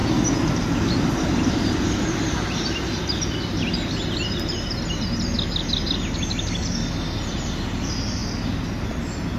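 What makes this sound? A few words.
birds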